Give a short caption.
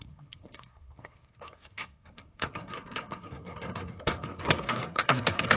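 Handling noise from a handheld phone camera being carried while walking.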